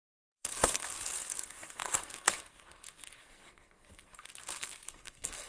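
Plastic poly mailer bag crinkling and rustling as it is opened and handled, with a few sharp snaps early on the louder side, after a brief moment of dead silence.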